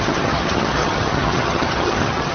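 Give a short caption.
Heavy rain falling steadily, a dense hiss with scattered sharp drop ticks.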